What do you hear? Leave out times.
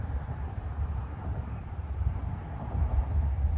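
Steady chorus of crickets and other insects, a continuous high-pitched trill.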